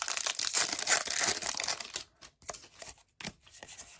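Foil wrapper of a Pokémon Chilling Reign booster pack being torn open and crinkled for about two seconds. Then fainter rustles and taps as the cards are slid out and handled.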